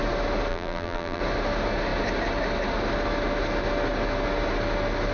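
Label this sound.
machinery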